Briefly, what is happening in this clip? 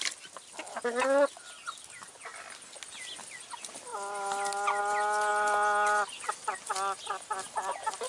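Chickens clucking as they feed, with many sharp pecking taps at chopped red peppers in a plastic tray.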